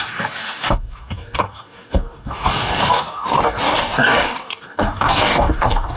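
Irregular knocks, scraping and rustling as a leftover newspaper is pulled out of a hot stone bread oven, with a flurry of rustling and scraping in the middle of the stretch.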